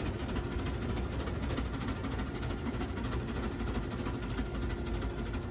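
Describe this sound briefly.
Steam road locomotive under way, heard from its driver's platform: a loud, steady mechanical running noise with a constant hum.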